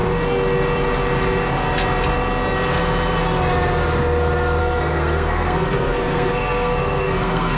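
ASV RT-120 compact track loader's diesel engine running steadily under load, heard from the cab, with a steady whine over a deep rumble that swells and eases every few seconds.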